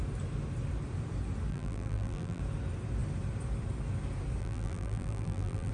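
Steady low rumble of a reef aquarium's pumps and water circulation, with a faint steady hum above it.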